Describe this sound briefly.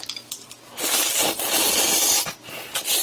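A person slurping cold buckwheat noodles (mul makguksu) from icy broth.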